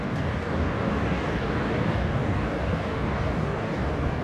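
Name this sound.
ambient noise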